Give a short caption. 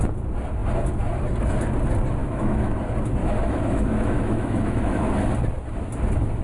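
Cab noise of a WAP-4 electric locomotive running along the line: a steady low rumble of wheels and running gear.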